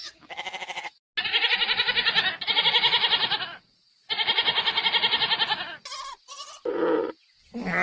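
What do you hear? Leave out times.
Goats bleating over and over.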